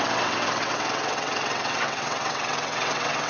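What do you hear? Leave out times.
1968 John Deere 140 garden tractor's single-cylinder 14 hp Kohler K321 engine running steadily shortly after a cold start.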